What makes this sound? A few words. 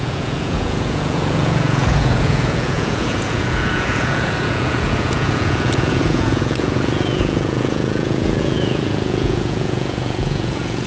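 vehicle engine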